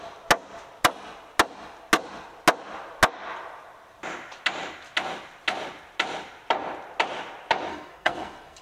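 Hammer driving nails into the shed's wooden framing, a steady two blows a second. The first strikes are sharp and crisp; from about four seconds in they turn softer and fuller, as a nail sinks deeper. The blows stop a little after eight seconds.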